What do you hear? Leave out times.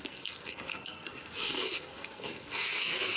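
A person chewing and biting on a braised chicken head.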